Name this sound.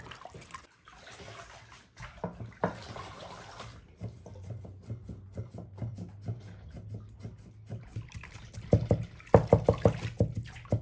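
food chopping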